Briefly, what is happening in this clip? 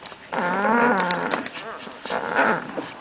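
Two-week-old Hungarian vizsla puppies nursing and whimpering.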